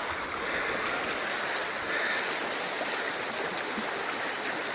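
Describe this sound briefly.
Running water from a mountain stream: a steady, even rushing.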